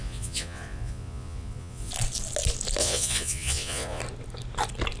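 Close-miked biting into a juicy kielbasa sausage: a sharp bite through the casing about two seconds in, then wet chewing.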